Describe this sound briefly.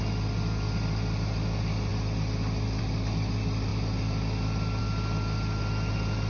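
Baumalight mini skid steer's engine running steadily.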